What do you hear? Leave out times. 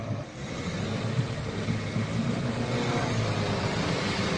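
Suzuki Jimny engine running with a steady low hum.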